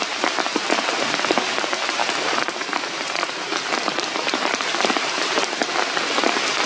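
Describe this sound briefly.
Steady rain falling through a forest canopy, with many separate drop hits close by.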